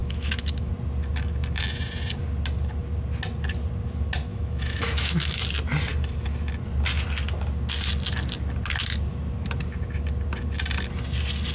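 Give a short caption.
Small metal Purdue Pegboard pins, washers and collars clinking and rattling as fingers pick them from the board's cups and fit them into the holes: irregular light clicks and short clatters, over a steady low hum.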